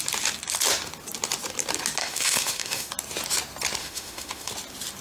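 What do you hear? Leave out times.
Foil trading-card pack wrapper being torn open and crinkled.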